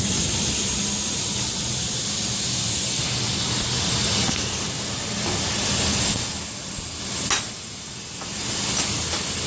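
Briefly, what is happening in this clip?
Steady hum and hiss of laser-cutting machinery running, with a few sharp clicks as thick mild-steel parts are picked off the cut sheet with a magnet.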